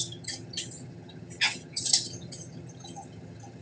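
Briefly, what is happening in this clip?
Close-up chewing of crispy deep-fried pork intestines.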